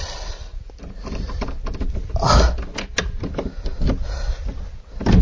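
Clicks and rattles of a metal-framed front door being handled, with two heavier thumps, one about two and a half seconds in and one near the end.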